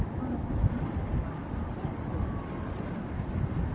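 Wind buffeting the microphone over a steady rushing noise, with no firework bursts. Faint distant voices come through about two seconds in.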